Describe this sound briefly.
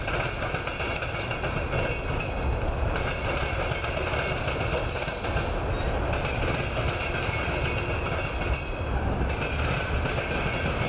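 Freight train of coal hopper cars rolling steadily past, the steel wheels clattering over the crossing tracks of the junction.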